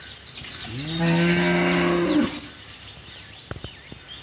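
A cow mooing once: a single low, steady call about a second and a half long that rises in pitch as it starts. Faint high bird chirps come just before it.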